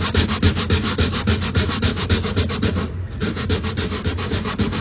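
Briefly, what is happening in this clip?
A wooden plug set into a guitar's spruce top being rubbed down flush by hand in fast, even back-and-forth strokes.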